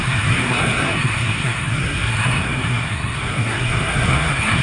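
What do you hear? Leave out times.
Steady wind rushing over a helmet-mounted camera's microphone, a low, even rumble of airflow from a skydiver's descent under an open parachute canopy.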